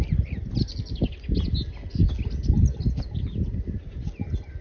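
Small birds chirping in quick, varied phrases over the irregular thuds of rubber-booted footsteps walking on a stony dirt path.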